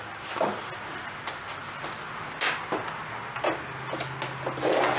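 Scattered clicks and knocks, about one a second with a quick cluster near the end, from a backpack leaf blower's plastic backing plate and harness straps being handled on a workbench, over a faint steady low hum.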